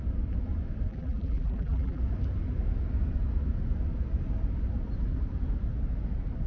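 Steady low rumble of outdoor ambient noise, with a fainter hiss above it and no distinct events.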